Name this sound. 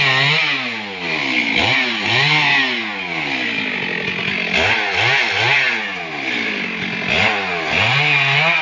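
chainsaw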